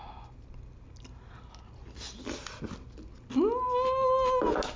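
A woman chewing a mouthful of rice with pickled avocado and jalapeño, then a high, drawn-out vocal sound of enjoyment at the spicy bite, rising and then held for about a second, about three and a half seconds in. A sharp click follows just after it.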